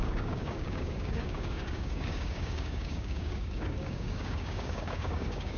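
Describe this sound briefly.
Sustained rumble from a nuclear explosion: a dense, steady roar with a deep low end and constant rattling, like a building being shaken.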